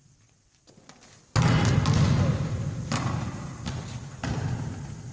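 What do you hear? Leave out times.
Volleyballs being hit and bouncing on a sports-hall floor.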